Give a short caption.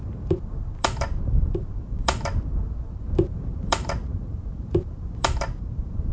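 Quick chess play: plastic chess pieces set down on a vinyl board over a wooden table, and the buttons of a DGT 1002 chess clock pressed after the moves.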